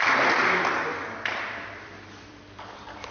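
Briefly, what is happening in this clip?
Celluloid-type table tennis ball clicking off bats and table with short high pings during a rally.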